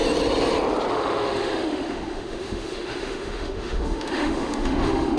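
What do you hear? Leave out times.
Traxxas TRX-6 Mercedes-Benz 6x6 RC truck's electric motor and gears whining, rising and falling in pitch as the throttle is worked, over a steady low rumble.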